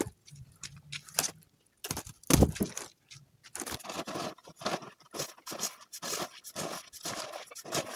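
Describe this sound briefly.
Dry paddy grain rustling and crackling as it is scooped and poured, with the crinkle of a plastic tarpaulin and knocks of woven bamboo baskets being handled. The sound is irregular.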